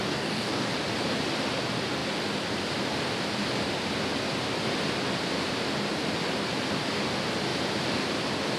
Sospirolo BL, Italia - La Soffia
The thunderous noise of the "La Soffia" waterfall.
BL, VEN, Italia, 24 August 2019